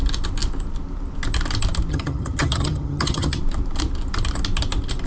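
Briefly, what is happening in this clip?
Typing on a computer keyboard: rapid runs of keystrokes in bursts with short pauses between them, as words are typed and the tab key pressed between them.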